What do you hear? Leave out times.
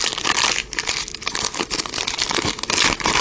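Trading card packs being torn open and handled: wrappers tearing and crinkling, with the cards rustling and clicking against each other.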